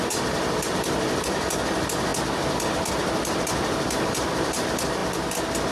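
Train rolling slowly past, with a steady low diesel rumble and wheels clicking regularly over the rail joints, about three clicks a second.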